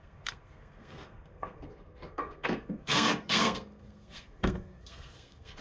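Sheet-metal knocks and scrapes as a cut-off plate is fitted against a furnace blower housing, with a cordless drill briefly driving a screw into it. The loudest part is two short, noisy scrapes about three seconds in.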